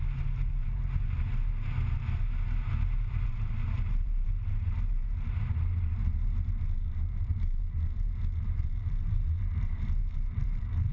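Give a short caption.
Car engine and tyre noise heard from inside a moving car's cabin, a steady low drone.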